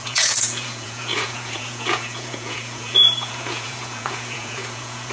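A bite into a tortilla chip with one loud crisp crunch about half a second in, followed by chewing with a few smaller crunches and mouth noises. A steady low hum runs underneath.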